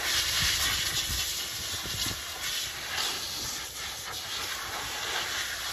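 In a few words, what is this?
dog dryer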